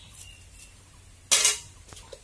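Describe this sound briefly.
Raw jackfruit being sliced on an upright fixed floor blade over a bamboo tray: small clicks and scraping as the fruit is worked.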